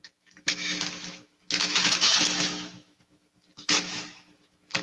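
Gift wrapping paper being torn and crinkled by hand as a small present is unwrapped, in four rustling bursts, the longest about a second long.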